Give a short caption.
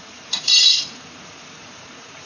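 A metal spatula scraping and knocking against a frying pan as chicken gizzards and liver are stirred in a sizzling sauce, a dozen or so sharp clicks spread through.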